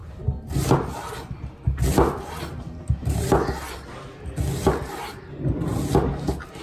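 Large kitchen knife slicing through an onion and knocking on a wooden cutting board: five evenly paced cuts, about one every second and a quarter, with a soft scrape of the blade between them.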